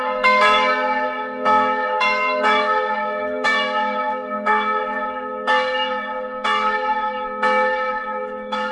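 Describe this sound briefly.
Church bells swinging in the tower, heard close up from inside the belfry, their clappers striking the bronze with a lasting hum beneath.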